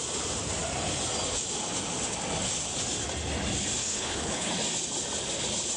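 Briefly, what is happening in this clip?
Freight train cars rolling past close by: a loud, steady rush of steel wheels on rail, with rapid clicks and knocks as the wheels cross rail joints.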